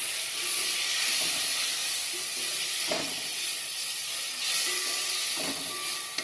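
Freshly added chopped tomatoes and onions sizzling in hot oil in a metal pot, stirred with a spatula that scrapes and knocks against the pot several times, with one sharp click near the end.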